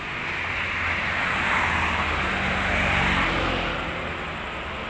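A car driving past on the road: engine hum and tyre noise that swell for about two seconds and then fade away.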